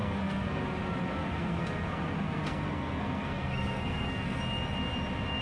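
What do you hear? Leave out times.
2008 Gillig Low Floor transit bus running, its Cummins ISL diesel with Voith D864.5 automatic transmission, over a steady whine.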